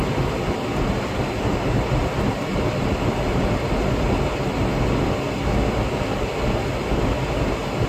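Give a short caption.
Steady road noise of a vehicle driving at speed on a highway: a continuous low rumble of tyres and wind with a faint engine hum underneath.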